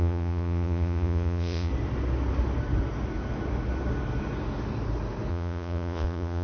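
Steady low rumbling background noise, with a brief hiss about one and a half seconds in.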